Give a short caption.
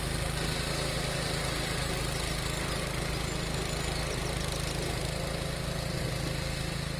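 The Loncin 352 cc single-cylinder four-stroke engine of a walk-behind two-wheel tractor runs steadily under load while its twin-rotor mulcher cuts grass.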